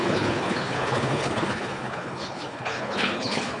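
Steady outdoor background noise, with a few short bird chirps in the second half.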